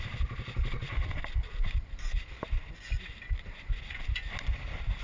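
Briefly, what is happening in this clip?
Pit bike's single-cylinder four-stroke engine running under throttle.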